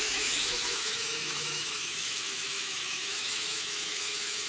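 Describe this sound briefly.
Mini toy quadcopter's motors and propellers whirring in flight: a steady hiss with a faint whine that wavers up and down in pitch as the drone is steered around.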